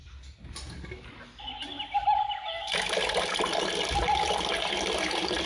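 Water starts running from an alkaline water ionizer's outlet about two and a half seconds in and then flows steadily, like a running tap. A faint steady hum sets in shortly before the water starts.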